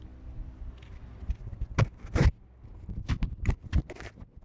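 Clip-on lapel microphone being handled and unclipped: rubbing and scraping against clothing, with a string of sharp knocks, the loudest about two seconds in and a cluster of them near the end.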